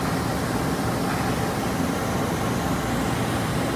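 Mori Seiki ZT1500YB CNC lathe running a boring cut: a steady mix of spindle, cutting and coolant noise with no change, heard through the machine's enclosure.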